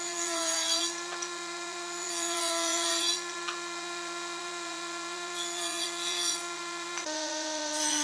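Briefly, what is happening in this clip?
An electric woodworking power tool's motor runs with a steady whine while it cuts wood.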